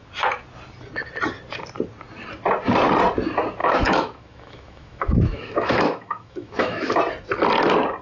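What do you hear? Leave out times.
Hand screwdriver driving screws into a 3D-printed plastic axle bracket on a push mower: irregular clicks and scraping turns of the screws.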